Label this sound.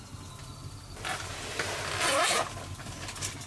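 zipper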